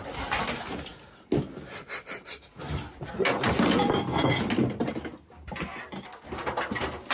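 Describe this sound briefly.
Irregular clattering and knocks of stored items being bumped and shifted by hand.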